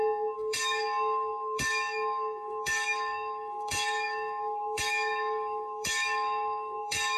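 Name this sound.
church bell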